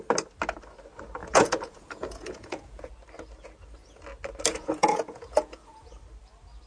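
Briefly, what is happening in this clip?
Handling noise from electrical work: scattered sharp clicks, taps and clattery scrapes of a screwdriver on the terminal screws of a porcelain knife-switch cut-out and of the plastic enclosure and its parts being handled.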